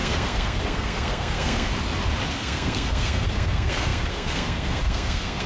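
Wind buffeting the camera microphone with a low rumble, over choppy open water sloshing.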